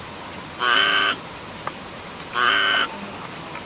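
Two harsh animal calls, each about half a second long and about a second and a half apart.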